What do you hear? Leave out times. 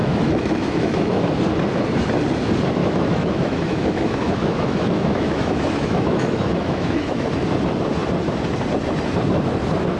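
Freight train's boxcars and lumber flatcars rolling steadily past, a continuous rumble of steel wheels on rail with light clicking over the rail joints.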